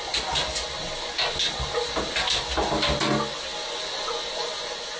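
A kitten scrabbling about in a dry enamel bathtub: a scatter of light knocks and scrapes over about three seconds, the loudest knock about three seconds in.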